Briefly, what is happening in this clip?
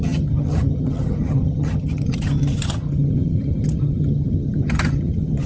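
Thin tissue-backed gold leaf being handled and pressed onto paper, giving short, scattered crinkles and rustles of paper, about eight in all, over a steady low hum.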